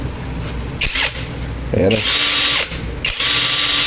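Topshak cordless impact driver triggered without a load, with a short blip about a second in, then two runs of about a second each. The motor and gearing whirr with a steady high whine.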